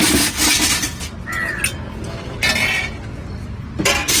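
Stainless steel dishes and serving vessels clattering and clinking at a food stall, in a burst near the start and again twice later. A crow caws once in between.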